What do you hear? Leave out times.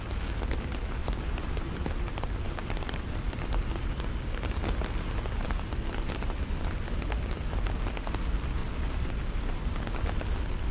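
Rain falling on wet paving stones and cobbles: a dense, steady patter of drops over a constant low rumble.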